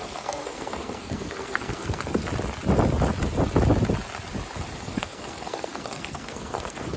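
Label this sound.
rain and wind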